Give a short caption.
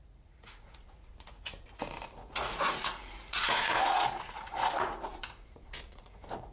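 Plastic cable ties being pulled tight around wiring on a motorcycle tail-tidy bracket.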